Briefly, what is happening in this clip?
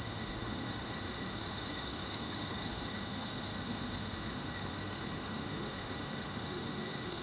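Night insects singing in a steady, unbroken high-pitched chorus.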